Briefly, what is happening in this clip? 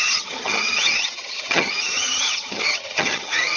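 Radio-controlled car's electric motor and gears whining, heard from a camera mounted on the car. The pitch climbs with each burst of throttle and drops away again, over and over, with occasional sharp knocks.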